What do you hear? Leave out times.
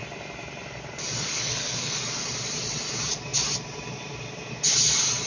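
Compressed-air paint spray gun hissing in trigger-pulled passes with short breaks between them.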